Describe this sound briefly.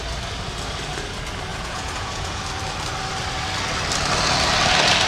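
Gauge 1 live-steam model locomotive running laps on a garden railway.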